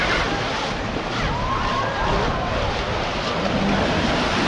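Baltic Sea surf washing onto a sandy beach, mixed with wind rumbling on the microphone.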